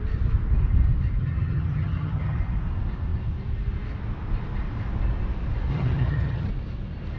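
Low, fluctuating rumble of wind and road noise picked up by a camera on a moving scooter, with city traffic around it.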